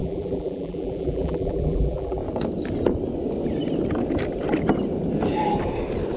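Steady wind rumble on the microphone with water lapping against a kayak hull, and a few light clicks and knocks in the middle as a small flounder is handled at the side of the kayak.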